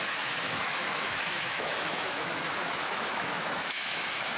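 Ice hockey play on a rink: a steady, loud scraping hiss of skate blades carving the ice, which changes abruptly twice.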